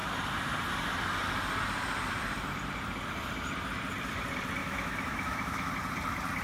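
Ford C-series fire truck's diesel engine idling steadily, with water rushing through a hose from a fire hydrant to fill the truck's tank.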